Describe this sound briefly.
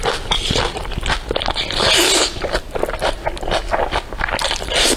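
A person slurping spicy instant noodles, with about eight loud slurps spread through, and wet chewing and crunching clicks in between.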